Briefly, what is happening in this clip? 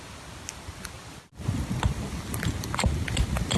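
Hatchet chopping into a stick laid on a log.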